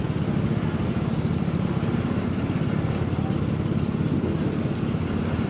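A small engine running steadily close by, amid street traffic.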